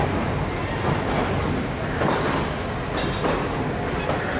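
Passenger train rolling through a station, heard from on board: steady running noise of the wheels on the rails, broken by a few irregular clanks and knocks from the track.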